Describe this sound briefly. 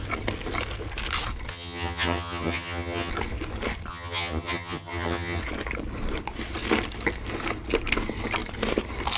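Two people biting into and chewing breaded chicken nuggets close to the microphone: a dense, irregular run of crunches and chewing noises.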